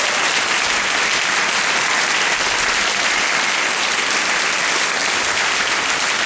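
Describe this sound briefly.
A concert hall audience applauding steadily: a dense, even patter of many hands clapping.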